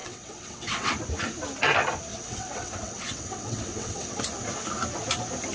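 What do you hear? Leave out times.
Kitchen utensils clinking and knocking against pots and dishes in irregular strikes, as in cooking and stirring.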